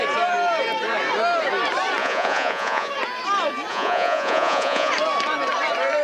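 Several voices shouting and calling out over one another without a break, as from lacrosse players on the field and the team bench during live play.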